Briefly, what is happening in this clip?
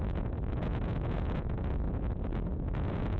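Loud, continuous wind rumble buffeting the microphone of a bicycle-mounted camera as the bike rolls along at speed.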